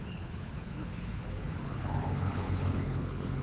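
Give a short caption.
Road traffic rumbling steadily.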